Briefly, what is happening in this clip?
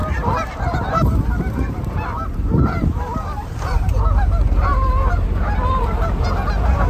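A large flock of Canada geese honking, hundreds of birds calling over one another without a break as the flock lifts off the pond and flies away. Several short, low thumps break through.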